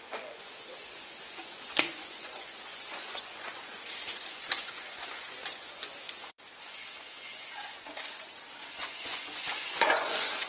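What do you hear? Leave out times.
Mountain bike rolling past on a dirt forest trail.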